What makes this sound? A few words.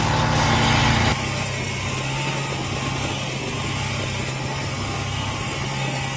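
snowmobile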